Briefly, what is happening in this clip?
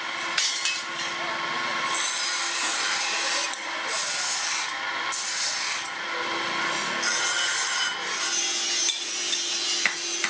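Bench grinder's abrasive wheel grinding a steel trowel blade, a dense rasping sound over the steady hum of the motor.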